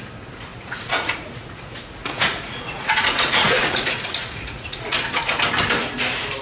Soundscapes > Indoors
Gym machines and weights
This was recorded with an iPhone 14 Pro Recorded at the gym. Lots of sounds of machines and weights dropping, sounds like a warehouse or harbor.
loud, metallic, annoying